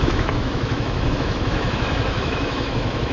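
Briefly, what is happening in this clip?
Motorcycle running at low speed and slowing down over a rough, broken road, heard from the rider's seat as a steady low rumble of engine and road noise.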